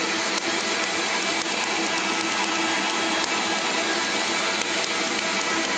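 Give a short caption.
Stand mixer running steadily, its motor and dough hook kneading a very wet, 100%-hydration pizza dough in a stainless steel bowl: a continuous, even whir with a few steady tones in it.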